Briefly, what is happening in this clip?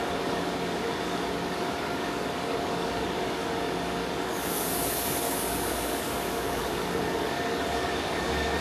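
São Paulo Metro Line 2 train running through the station.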